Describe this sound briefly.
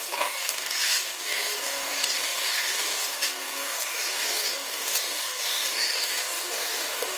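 Fast-forwarded sheet-metal workshop noise: a dense, rapid clatter of small clicks and scraping from tools and metal being worked.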